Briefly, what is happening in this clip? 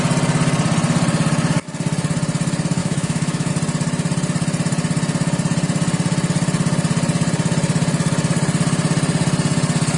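A wooden river longboat's engine running steadily under way, a continuous low drone.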